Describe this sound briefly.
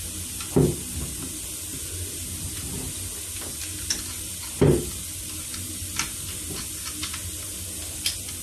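Light clicks and two knocks.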